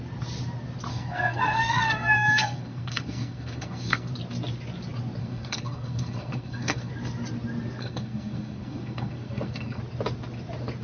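A rooster crows once, about a second in, for a little over a second. Around it are soft wet chewing and lip-smacking clicks from eating by hand.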